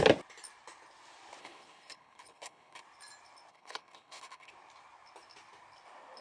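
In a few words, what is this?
cat eating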